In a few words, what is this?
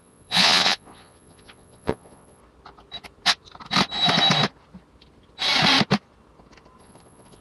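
cordless drill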